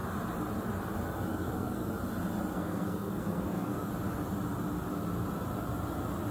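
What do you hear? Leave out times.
Hose-fed propane wand torch burning steadily, an even rush of gas flame held against plywood to scorch its grain.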